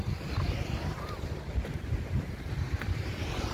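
Wind buffeting the microphone as an uneven low rumble, with a few faint clicks.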